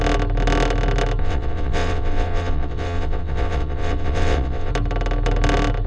Kaunas bus station, Vytauto pr., Kaunas, Lithuania - Vibrating plate of air circulation unit
Dual contact microphone recording of a vibrating plate of an air circulation unit near a revolving exit door of a bus station.
19 July 2019, 10:00